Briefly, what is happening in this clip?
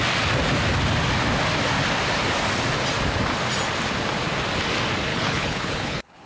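Scania V8 diesel truck on the move: the engine note is buried under heavy wind and road noise.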